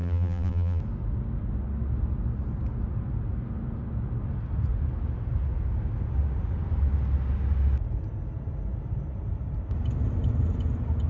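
Steady low rumble of road and tyre noise heard inside a car's cabin while driving at highway speed.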